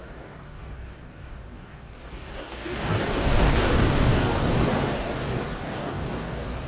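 Ocean surf washing onto the shore: a wave swells up about two and a half seconds in and slowly washes out, with a low wind rumble on the microphone underneath.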